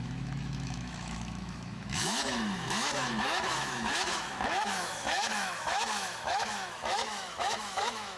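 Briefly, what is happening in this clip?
The twin-turbo V8 of a Novitec-tuned McLaren 720S rumbles at low revs.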